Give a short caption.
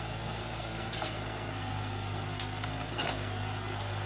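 Case 580K backhoe loader's diesel engine running steadily while the backhoe arm works.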